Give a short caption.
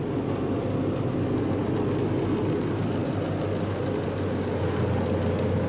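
Baroness crawler flail mower's three-cylinder diesel engine running steadily under load while its Y-blade flail rotor cuts tall grass.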